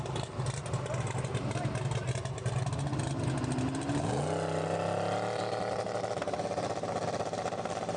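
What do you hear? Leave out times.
A turbocharged pickup truck engine idling loud and lumpy with its bay open.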